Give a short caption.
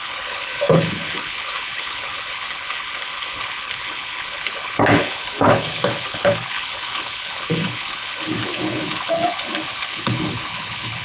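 Chopped onions and garlic sizzling in hot oil in a nonstick frying pan, with the occasional sharp knock and scrape of a plastic spoon stirring them against the pan.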